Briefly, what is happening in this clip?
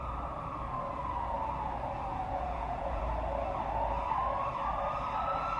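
Emergency vehicle siren wailing, its pitch rising and falling slowly.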